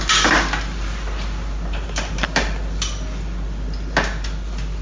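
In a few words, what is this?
fabric handling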